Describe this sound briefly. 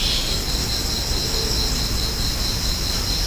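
Night insects trilling steadily at a high pitch.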